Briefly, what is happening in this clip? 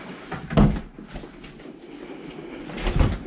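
A few sharp knocks and clunks of hard objects being bumped or moved in a small room.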